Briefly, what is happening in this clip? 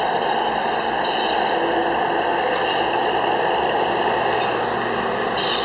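Steady noise of distant motor vehicles.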